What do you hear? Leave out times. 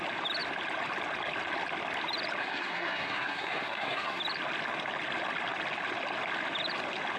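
Water trickling and babbling steadily over a shallow stream.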